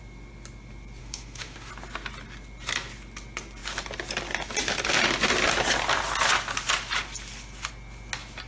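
Sheets of paper rustling and crinkling as they are handled and shifted on a cloth-covered table, loudest about four and a half to six and a half seconds in, with a few small pen clicks and taps before it.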